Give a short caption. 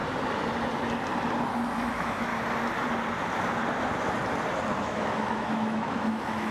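Steady noise of heavy truck engines running, with a low engine hum throughout, from fire trucks and water tankers at the scene.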